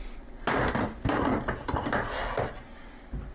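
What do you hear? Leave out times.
Knocks and clatter of a lidded plastic canister and other items being put away on a wooden kitchen cupboard shelf.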